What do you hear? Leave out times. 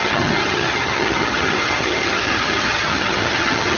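Industrial vacuum dust extractor running, a steady rushing noise with a faint high whine.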